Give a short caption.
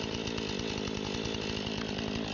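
Husqvarna two-stroke chainsaw cutting branches off felled red pine.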